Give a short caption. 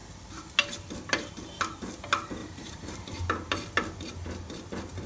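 Metal spoon stirring cumin seeds in hot ghee in a pressure cooker, with the seeds sizzling. Scattered clinks and scrapes of the spoon on the pot.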